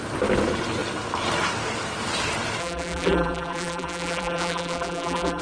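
Lamb pieces frying in oil with tomatoes and chilli, a steady sizzle, while a wooden spoon stirs them round the pot with a few scrapes, one a little louder about three seconds in.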